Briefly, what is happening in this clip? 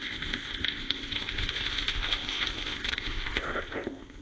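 Underwater sound picked up by a diving camera moving over a coral reef: a steady wash with a dense crackle of tiny clicks and a low rumble.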